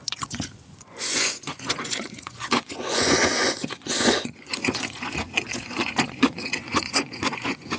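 A person slurping Chapagetti black-bean instant noodles, a short slurp a little under one and a half seconds in and a longer, louder one near the middle, with wet chewing and mouth clicks between and after.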